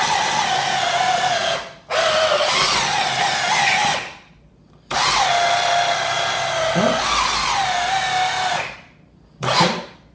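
Small electric mini chopper (hachoir) motor running in pulses as it chops basil leaves fine. Three long runs come with short pauses between them, then a few quick short pulses near the end. The motor's whine wavers and dips in pitch during each run.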